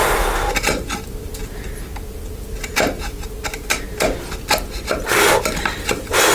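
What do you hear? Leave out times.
Hand chisel paring wood: a run of small, sharp slicing clicks as thin shavings come off.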